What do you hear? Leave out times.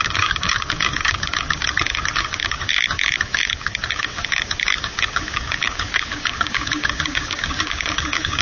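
Water rushing and gurgling past an underwater fishing camera's housing as it is pulled through the water behind a lure, changing abruptly a few times at the clip cuts.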